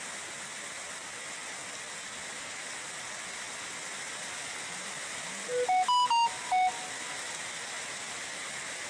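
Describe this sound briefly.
Floodwater from an overflowing reservoir pouring steadily over a concrete spillway edge, a continuous rushing.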